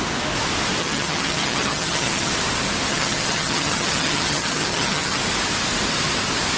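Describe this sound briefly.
Water rushing steadily through an open spill gate of a river weir, a loud continuous flow of turbulent water.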